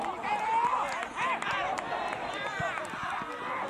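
Several young players shouting and cheering at once, overlapping yells in celebration of a goal.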